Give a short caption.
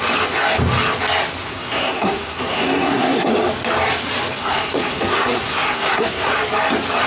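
Spatula scraping and stirring thick, reduced milk around a nonstick frying pan in quick, irregular strokes. The milk has cooked down to a dense kheer.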